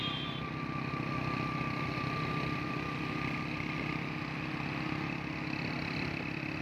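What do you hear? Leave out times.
Motorcycle engine running steadily while riding along a road.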